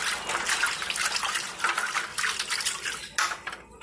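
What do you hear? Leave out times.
Water pouring and splashing into an aluminium plate of cut murrel fish pieces as a hand rinses them.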